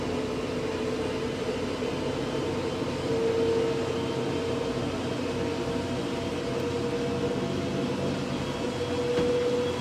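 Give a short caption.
MAHA chassis dynamometer rollers being spun up by the dyno's drive motor for a coastdown calibration, with no vehicle on them.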